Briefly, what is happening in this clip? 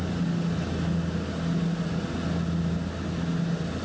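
Cabin drone of a de Havilland Canada DHC-6-300 Twin Otter in cruise: its two Pratt & Whitney PT6A turboprop engines and propellers make a steady, loud hum.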